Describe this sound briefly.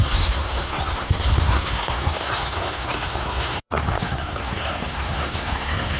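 Curry bubbling in a clay pot over an open wood fire, with the fire crackling and hissing.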